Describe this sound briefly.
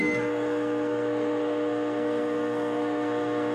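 Cetron HMC007BKW microwave oven: two keypad beeps, a third as it starts.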